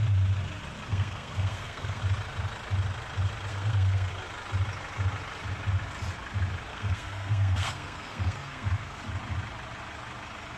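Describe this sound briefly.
An engine running with an uneven low throb.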